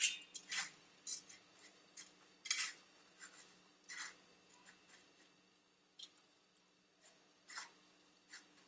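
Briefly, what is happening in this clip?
Dry breadcrumbs rustling and scraping against a stainless steel plate as a hand rolls and presses a batter-coated macaroni cheese ball in them: irregular short, scratchy strokes, with a faint steady hum beneath.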